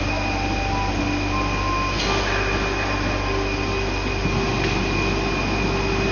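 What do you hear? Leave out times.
Steady machinery ambience in an airport jet bridge: a low hum under a constant high-pitched whine.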